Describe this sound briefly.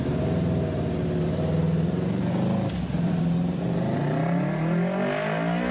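Yamaha R3's parallel-twin engine run at full throttle on a motorcycle dyno.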